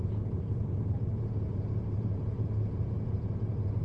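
Cummins ISL9 inline-six diesel engine of a 2010 NABI 40-SFW transit bus running steadily, heard from inside the passenger cabin as a continuous low hum.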